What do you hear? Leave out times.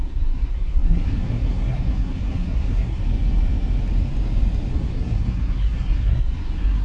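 Vehicle engine and road noise heard from inside the cab while driving, a steady low rumble with scattered rattles and clicks from the cabin.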